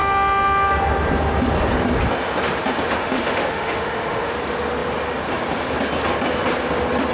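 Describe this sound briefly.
Passenger coaches rolling past through a station, the wheels clicking over rail joints over a steady low hum.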